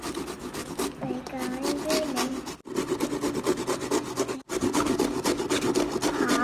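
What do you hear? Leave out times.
Cauliflower and broccoli being grated on a handheld flat grater.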